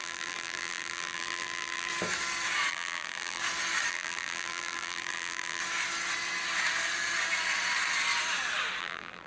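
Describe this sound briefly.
Battery-powered electric pepper mill running, grinding peppercorns.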